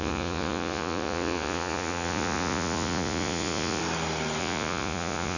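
Mahindra 575 DI tractor's diesel engine running hard at steady high revs, labouring under the pull of an overloaded trolley as it tries to climb a concrete ledge. The engine note sags slightly about four seconds in.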